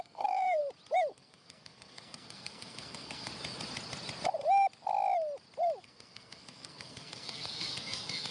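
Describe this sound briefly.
Spotted dove cooing.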